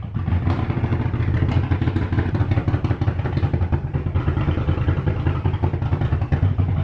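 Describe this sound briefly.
Cadillac CTS-V's supercharged 6.2-litre V8 idling loudly and steadily, just after being started; the car had sat for months.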